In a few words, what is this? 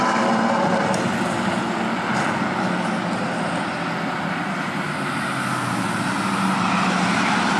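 car engine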